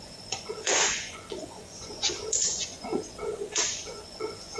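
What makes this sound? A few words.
tweezers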